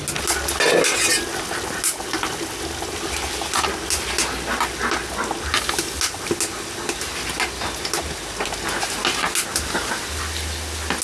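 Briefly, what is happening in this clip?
Knife chopping long green beans on a wooden chopping board: sharp knocks.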